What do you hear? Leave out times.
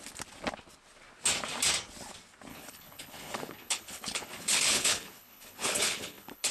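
Wooden folding camp stand being unfolded and set up by hand: a run of irregular wooden knocks, clacks and rustles.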